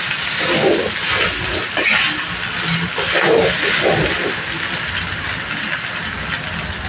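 Rice frying in a hot wok with a steady sizzle, while a spatula stirs and scrapes it against the pan in repeated strokes. The loudest scrape comes about three and a half seconds in.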